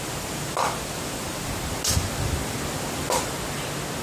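A Hanwei Viking sword's steel blade chopping into a wooden stump in repeated overhead blows, giving four sharp strikes about one every 1.3 seconds, as a test of the edge's retention.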